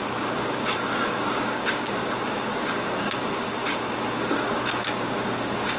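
Sharp plastic clicks from a Dell Latitude D430 laptop's keyboard and its top edge as fingers press it down into place. There are about nine at irregular intervals, the loudest at the very start and about three seconds in.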